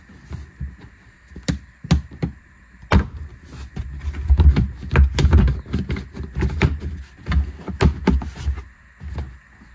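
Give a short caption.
Plastic interior trim panel in a Honda CR-V's rear cargo area being pried up and unsnapped from its clips: a series of clicks, knocks and rattles of plastic being handled.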